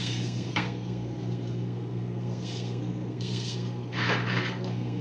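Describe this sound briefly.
A deck of tarot cards being shuffled and handled by hand.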